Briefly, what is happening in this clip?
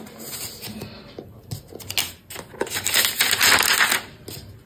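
Laptop packaging being handled.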